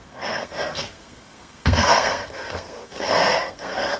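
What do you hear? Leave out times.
A woman's hard breathing while doing hopping plank exercises.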